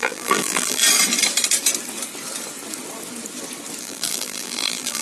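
Sharp metallic clinks and knocks, loudest about half a second in, from the stove's metal firebox door and latch being handled to open it onto the burning fire. A quieter steady noise follows, with a few more clicks near the end.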